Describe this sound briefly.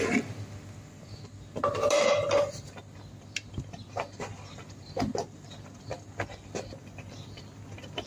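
A spatula stirring and scraping a thick, wet curry in a metal pot: scattered light clicks and scrapes of the utensil against the pot, with several louder bouts of stirring.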